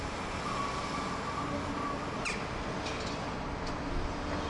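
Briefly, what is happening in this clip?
Liebherr 946 excavator working on a house demolition: its diesel engine running steadily under load, with short whining tones from the hydraulics coming and going. A few sharp cracks from breaking material.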